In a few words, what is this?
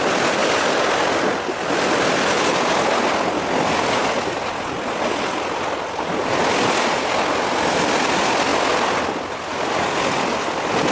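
ocean waves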